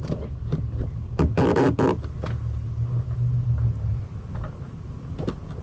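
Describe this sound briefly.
Rustling, scraping and clicking of plastic tubing and wiring being worked through a rubber firewall grommet.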